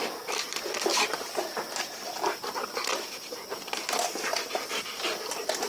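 A large wolfdog panting as it bites, tears and chews at a whole frozen, unplucked chicken, with irregular sharp clicks and snaps from its jaws on the carcass.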